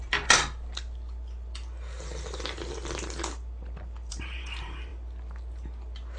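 Close-up eating sounds: a few clicks of the ladle and tongs against the bowl at the start, then two long wet sucking, slurping stretches as meat is pulled off a pork neck bone from the soup. A steady low hum runs underneath.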